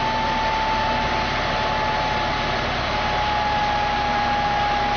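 Rear-mounted diesel engine of a double-decker bus idling: a steady hiss with a high, even whine that sinks very slightly in pitch about halfway through.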